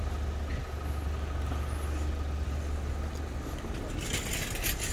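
A motor vehicle's engine runs steadily close by with a low rumble, over street noise. About four seconds in, a loud hiss starts up.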